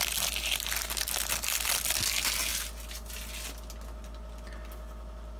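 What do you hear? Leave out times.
Plastic shrink-wrap crinkling and tearing as it is peeled off a trading-card deck: tough, old wrap.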